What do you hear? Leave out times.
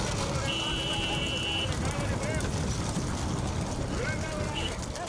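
Racing bullock carts passing close.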